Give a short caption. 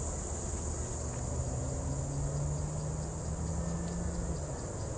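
Insects keep up a steady high-pitched drone.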